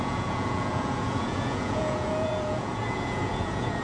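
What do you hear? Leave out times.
Steady rush of air over a DG-300 glider's canopy in flight, heard inside the cockpit. Faint high tones come and go and waver slightly in pitch.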